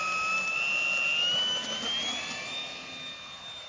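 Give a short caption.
Electric motor and propeller of a 57-inch Airfield T-28 Trojan radio-control model plane throttling up for takeoff.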